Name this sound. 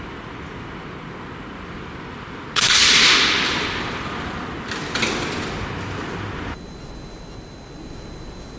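air rifle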